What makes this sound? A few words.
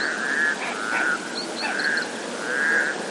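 frog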